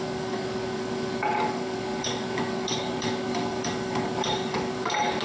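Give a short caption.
Metal-on-metal hammering on tooling set into a Kubota engine block's balancer shaft bore. A few single heavy blows come first.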